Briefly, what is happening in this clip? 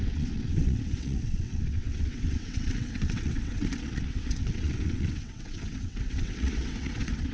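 Mountain bike riding down a dirt forest trail: the tyres rumble and crackle over dirt and leaves, and the bike rattles over bumps.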